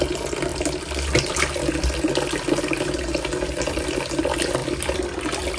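Kitchen tap running steadily into a plastic bowl in a stainless-steel sink, with small splashes as raw chicken pieces are rinsed by hand in the water.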